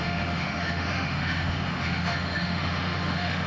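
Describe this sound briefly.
Claas Ares 816 tractor and Claas Variant 180 RotoCut round baler running steadily while baling straw: a constant engine drone under the noise of the baler working.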